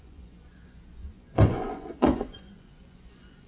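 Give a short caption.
Three sharp knocks of a metal knife against a ceramic plate and crockery.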